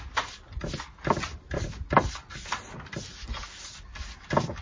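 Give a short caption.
A paintbrush brushing raw linseed oil onto pallet wood boards: repeated scratchy rubbing strokes of the bristles along the wood.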